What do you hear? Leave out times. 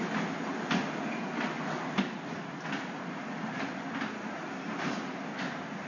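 Small kiddie ride train rolling along its track.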